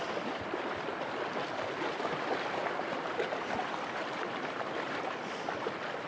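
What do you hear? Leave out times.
Shallow rocky river rushing steadily.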